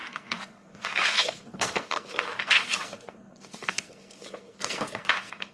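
Folded paper instruction leaflet rustling and crinkling as it is unfolded and handled, in several short bursts over the first five seconds or so.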